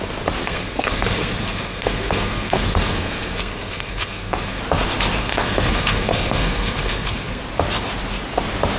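Meccano gear drive of a model yard crane's winch being turned, giving irregular sharp clicks, about two a second, over a scratchy rubbing as the hook and crate are wound up.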